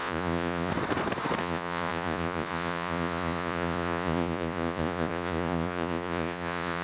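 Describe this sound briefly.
Wind rushing over the microphone of a camera moving along with the cyclists, a dense, steady, rumbling rush with no letup.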